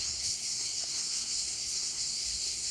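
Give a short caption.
A steady, high-pitched chorus of insects.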